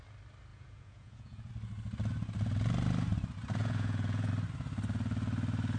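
An engine running and growing louder from about two seconds in, with a low even pulsing hum.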